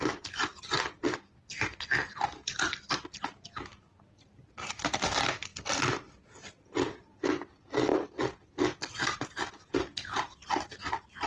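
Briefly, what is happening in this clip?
Thin sheet ice topped with frozen pink shaved ice being bitten and chewed: runs of rapid, sharp cracking and crunching, with two short pauses between bites.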